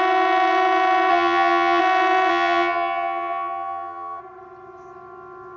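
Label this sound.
siren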